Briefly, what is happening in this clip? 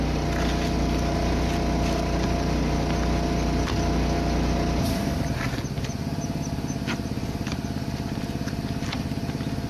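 Pneumatic roofing nailer driving nails through asphalt shingles.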